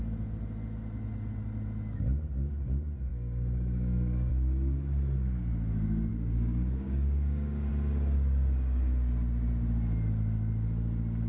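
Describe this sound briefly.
Honda S2000's four-cylinder engine running at low revs while the car creeps slowly.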